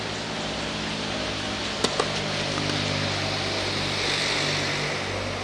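Steady outdoor background hiss with a low hum beneath it, and two short sharp knocks in quick succession about two seconds in.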